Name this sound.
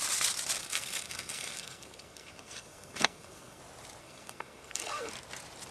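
fabric rustling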